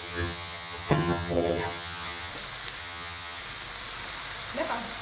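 Shredded savoy cabbage frying hard in a pan, a steady sizzle as it browns and caramelizes. A single sharp clack about a second in.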